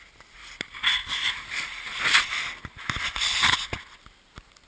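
Camera being picked up off the snow and handled: crunching snow, rustling and knocks against the microphone for about three seconds, then it settles.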